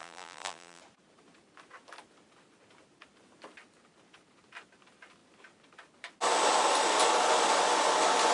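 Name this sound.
vacuum cleaner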